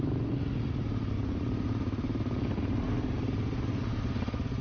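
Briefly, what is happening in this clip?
Honda XR Tornado dirt bike engine running while ridden.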